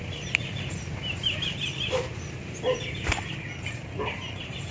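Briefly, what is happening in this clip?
Outdoor rural ambience: small birds chirping in quick repeated trills over a steady low rumble.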